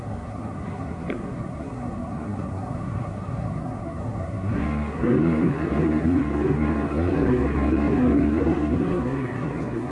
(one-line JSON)
{"title": "Riversdale Way, Newcastle upon Tyne, UK - Newburn Hough Industrial Estate", "date": "2020-02-08 14:02:00", "description": "Recorded near Hanson plant with a Tascam DR-05 placed in an WeatherWriter clipboard as a windshield. Noise of scrambling motorcycles from adjacent land.", "latitude": "54.97", "longitude": "-1.72", "altitude": "5", "timezone": "Europe/London"}